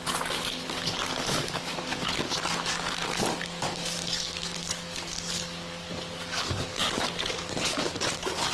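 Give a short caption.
Foil trading-card packs crinkling and rustling as they are handled and shuffled on a stack, with irregular sharp crackles and taps. A faint steady hum runs underneath.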